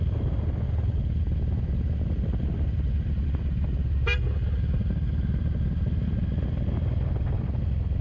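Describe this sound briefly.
Motorcycle engine running under way, with steady wind and road noise.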